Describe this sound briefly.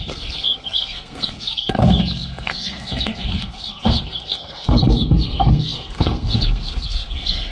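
Goats bleating, with small birds chirping throughout.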